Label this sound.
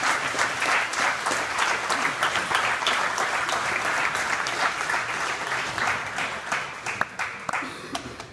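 applause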